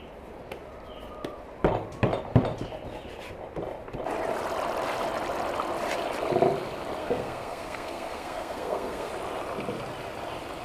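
Liquid boiling hard in a large cooking cauldron, a steady bubbling hiss that starts suddenly about a third of the way in. Before it come a few sharp knocks.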